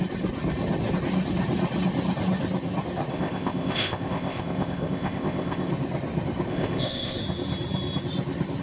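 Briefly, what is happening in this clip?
Passenger train running at speed, heard from inside the coach by an open door or window: a steady rumble of wheels on rails mixed with rushing air.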